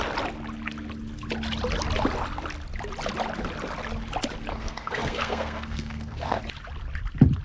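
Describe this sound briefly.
Kayak paddle strokes splashing in lake water.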